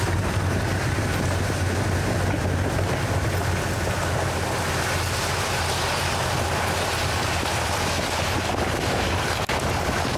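Wind rushing over the microphone of a rider in a moving open vehicle, over a steady low drone of engine and road noise.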